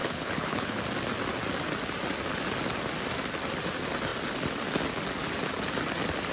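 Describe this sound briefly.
Heavy rain pouring onto a wet paved alley.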